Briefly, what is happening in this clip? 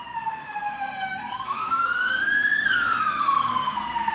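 Emergency vehicle siren wailing over a low rumble: it fades in.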